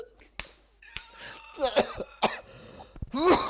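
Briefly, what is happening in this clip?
Men laughing and coughing over headset microphones, with a few sharp clicks.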